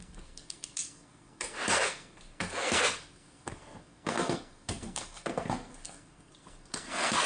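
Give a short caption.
Plastic wrapping on trading card boxes being torn and crinkled by hand. It comes in short separate rustles for most of the stretch.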